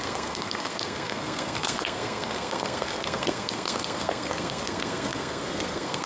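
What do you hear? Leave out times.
Light rain after a storm: scattered raindrops ticking irregularly over a faint steady hiss.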